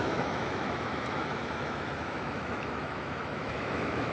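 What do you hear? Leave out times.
Steady rush of wind and surf, swelling and easing a few times.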